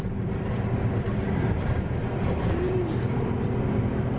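Steady low rumble of a moving city public-transport vehicle heard from inside the passenger cabin.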